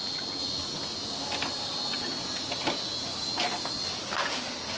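Steady high-pitched insect trilling that stops about four seconds in, with a few light clicks and one sharp click just after it stops.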